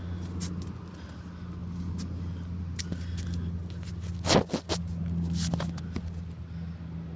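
Radio-controlled car running on concrete: a steady low hum with scattered clicks and light scraping, and one sharp knock a little past halfway, followed by a few smaller clicks.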